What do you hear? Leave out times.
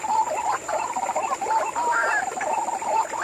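White-breasted waterhen calls: a continuous run of repeated croaking notes.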